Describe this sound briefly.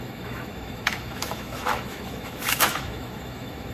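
A handful of light clicks and knocks, about seven, scattered over a faint steady hiss. They are handling noises at work.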